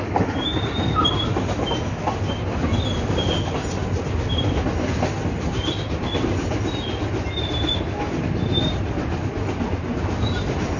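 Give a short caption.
Narrow-gauge passenger cars of the Durango & Silverton steam train rolling along the track, heard from an open-air car: a steady rumble with rapid clicking from the wheels and rails, and brief high wheel squeals scattered throughout.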